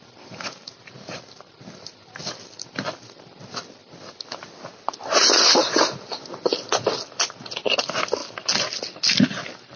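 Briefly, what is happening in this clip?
Close-miked chewing of a mouthful of chicken curry and rice, with wet smacking and many short clicks.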